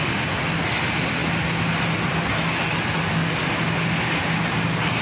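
Pakistan Railways Khyber Mail Express passenger coaches rolling slowly out of the station. A steady rumble of wheels on rails runs under a constant low hum.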